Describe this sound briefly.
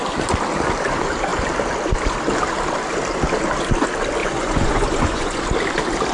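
Shallow rocky woodland creek trickling and gurgling steadily.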